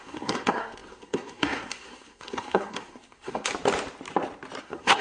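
Hands handling plastic and cardboard packaging: irregular crinkling and rustling with small clicks and knocks.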